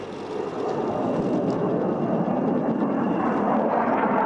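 Jet noise of an F-35 Lightning II fighter flying overhead: its single F135 turbofan is a steady rush that grows louder about a second in.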